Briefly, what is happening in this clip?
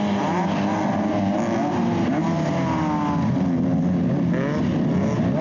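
Several jokamiehenluokka race cars running together through a corner, their engines revving up and down in overlapping rising and falling pitches.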